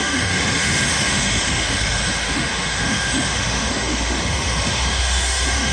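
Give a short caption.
Shockwave jet truck's three jet engines running on the starting line.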